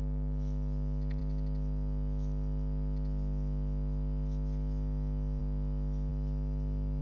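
Loud, steady electrical mains hum with a stack of evenly spaced overtones, unchanging throughout, with a few faint ticks above it.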